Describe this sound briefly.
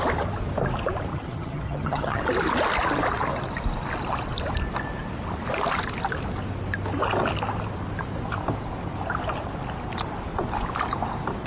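Kayak paddle strokes in calm lake water.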